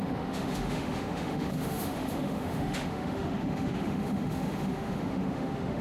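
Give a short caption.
KiHa 54 diesel railcar running along the track, heard from on board: a steady low rumble with occasional clicks from the wheels.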